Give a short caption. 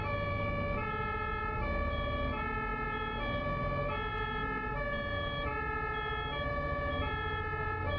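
German ambulance two-tone siren (Martinshorn) sounding continuously, switching evenly back and forth between a high and a low pitch, with low road rumble beneath.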